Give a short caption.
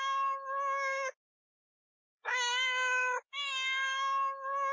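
Domestic cat meowing over and over.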